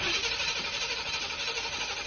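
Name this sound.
car starter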